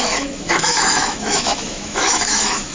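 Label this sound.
ladle stirring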